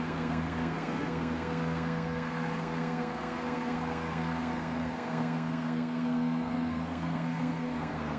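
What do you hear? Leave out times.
Class 170 Turbostar diesel multiple unit pulling away under power, its underfloor diesel engines giving a steady drone.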